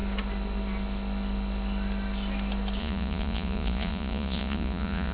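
Steady electrical mains hum and buzz in the recording, with a few faint clicks.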